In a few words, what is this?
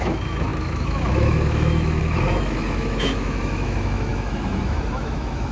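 diesel engine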